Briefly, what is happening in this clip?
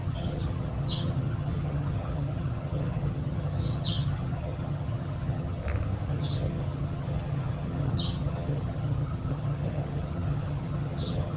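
Small birds chirping.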